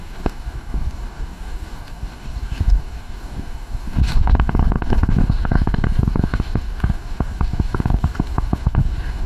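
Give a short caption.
Handling noise from an action camera worn by a climber on a steep trail: irregular scuffs, knocks and rubbing from steps and scrambling over rock and roots, over a low rumble.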